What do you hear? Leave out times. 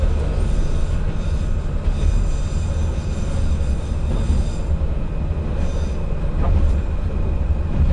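Running sound inside a Nissan Diesel PE6HT03-engined railcar (Akechi 10) travelling at about 37 km/h: a steady low rumble of engine and wheels on the rails.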